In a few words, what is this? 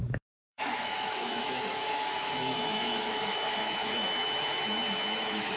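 hair dryer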